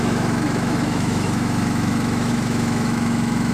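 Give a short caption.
John Deere STX30 lawn tractor's engine running at a steady speed while the tractor is driven.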